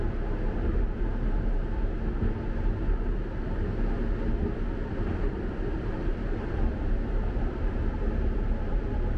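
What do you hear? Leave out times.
Budapest M1 Millennium Underground metro car running between stations: a steady rumble of wheels on rails with a faint motor whine.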